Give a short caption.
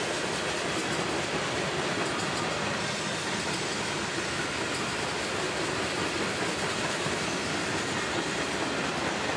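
Freight cars of a long mixed train (open hoppers, covered hoppers and tank cars) rolling past close by. There is a steady rumble and rush of steel wheels on rail, with clickety-clack over the rail joints. Now and then a faint high squeal comes from the wheels.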